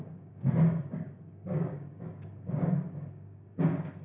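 Coriander being cut over a plastic cutting board: a rough cutting-and-knocking sound that repeats about once a second.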